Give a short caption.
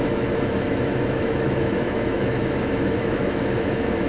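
Steady hum of running bench equipment.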